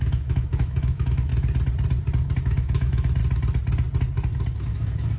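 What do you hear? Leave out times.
2006 Harley-Davidson Electra Glide Classic's 95 ci Twin Cam V-twin idling loudly and steadily through Vance & Hines exhaust, a fast run of deep exhaust pulses.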